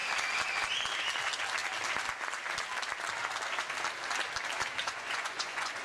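Audience applauding, dense clapping throughout, with a held high note trailing off in the first two seconds.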